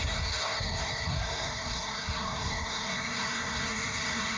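The built-in motor of a Minolta Riva 35ST compact film camera whirring steadily as it rewinds the film mid-roll, set off by pressing the recessed rewind button while the frame counter counts down. A few light handling knocks come in the first second.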